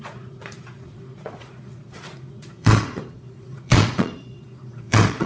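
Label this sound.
basketball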